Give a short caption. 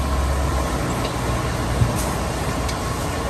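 Steady sizzle of food frying at a street food stall, with scattered clicks of utensils.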